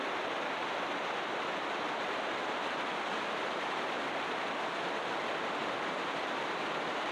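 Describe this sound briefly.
Rushing white water of a rocky river's rapids, a loud steady rush.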